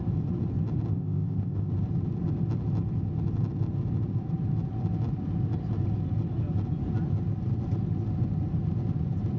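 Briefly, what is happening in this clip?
Cabin noise inside a Boeing 777-200 climbing after take-off: a loud, steady low rumble of the jet engines and rushing air, with a faint steady whine above it.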